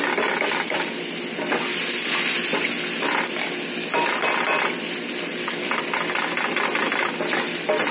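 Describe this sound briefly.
Scrambled eggs sizzling in a cast-iron skillet while a wooden spatula stirs and scrapes them across the pan.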